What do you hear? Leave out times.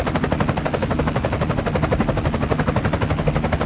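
Robinson R44 helicopter heard from inside the cabin: the main rotor beating fast and evenly over the engine, steady throughout.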